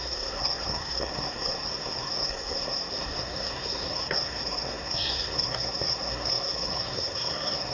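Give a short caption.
Steady outdoor insect chorus, a continuous high pulsing trill.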